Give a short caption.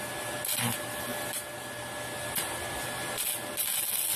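Electric arc welding: the arc is struck again and again in short sharp crackles.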